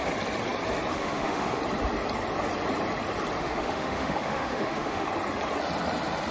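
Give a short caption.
Shallow river water running and babbling over pebbles and stones, a steady rushing sound.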